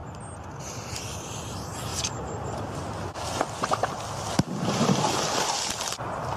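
A firecracker exploding on frozen pond ice: a few small clicks, then one sharp bang a little past halfway, followed by a short rush of noise.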